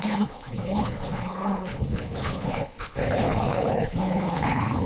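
Dogs growling in play while tugging on a toy, a pit bull terrier and a puppy. The growling starts abruptly, comes in several long stretches with short breaks, and is loudest about three to four seconds in.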